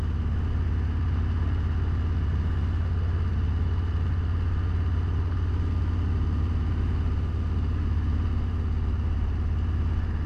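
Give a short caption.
Motorcycle riding at a steady speed, its engine and road noise making a loud, constant low rumble with no change in pace.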